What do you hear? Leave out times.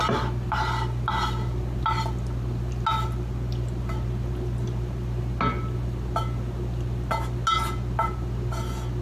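Long wooden cooking chopsticks tapping and scraping against a frying pan as simmered beef and onion are pushed out into a rice bowl. Over a dozen irregular clicks, each with a short ring.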